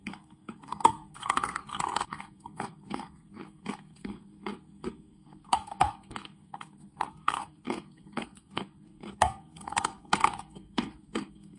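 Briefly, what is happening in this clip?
Close-miked crunching of chalk being bitten and chewed.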